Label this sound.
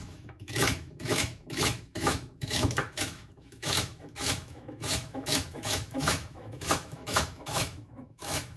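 knife chopping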